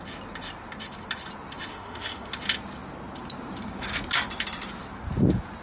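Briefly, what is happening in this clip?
Small metallic clicks and clinks of a ring spanner working the rear axle nut of a Sturmey-Archer X-RD3 three-speed drum-brake hub.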